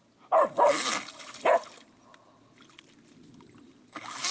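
Whippet barking twice, about a second apart, at a radio-controlled model boat. Near the end the boat's small motor starts up with a whirr and a hiss of churned water.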